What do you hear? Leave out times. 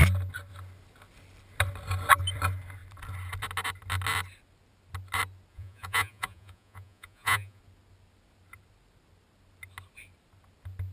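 Irregular bursts of rustling and sharp clicks, some louder knocks among them, each with a low rumble.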